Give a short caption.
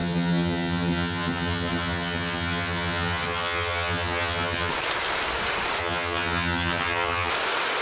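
Steady rain falling.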